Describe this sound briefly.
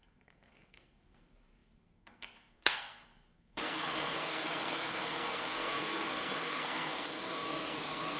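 Dyson Cyclone V10 cordless stick vacuum's motor running in three separate bursts, each starting and stopping abruptly, each louder than the last and with its own steady whine, as it is switched through its power modes.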